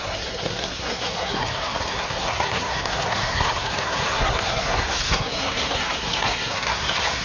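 Water pouring from an open pipe outlet and splashing onto wet ground as a duck carcass is rinsed by hand under the stream. It runs steadily and cuts off suddenly near the end.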